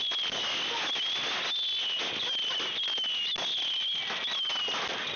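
Ground firework barrage going off, with dense, very loud crackling and popping from its shots and sparks. A high wavering whistle repeats about twice a second through it.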